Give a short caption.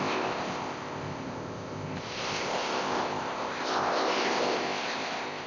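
Ocean surf.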